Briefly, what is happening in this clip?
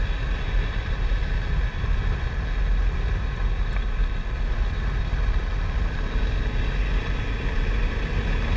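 Chevrolet Corvette C7's V8 engine running hard at track speed, heard from inside the cabin along with wind and road noise.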